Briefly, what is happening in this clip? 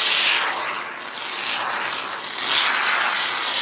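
Aerosol can of Great Stuff expanding polyurethane foam hissing as foam is sprayed out through its straw nozzle, coming in uneven spurts that swell and fade.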